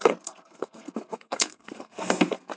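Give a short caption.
Eating sounds of two people taking chicken curry and rice by hand: irregular wet chewing and mouth smacks with the squish of fingers working rice and curry, a quick run of small clicks throughout.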